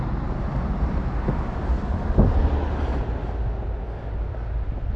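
Interstate highway traffic with tractor-trailers passing, a steady heavy rumble heard from beneath the underpass, with a thump about two and a half seconds in.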